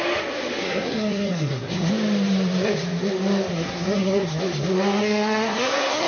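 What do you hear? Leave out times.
Race car engine revving hard and dropping back again and again as it weaves through a cone slalom, the pitch rising and falling with each gate.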